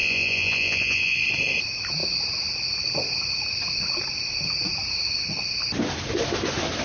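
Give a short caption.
A steady high chirring of evening insects, with scattered sharp pops and crackles from a wood campfire.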